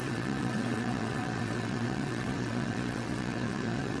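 Steady low hum and hiss of room background noise, even throughout with no distinct sounds.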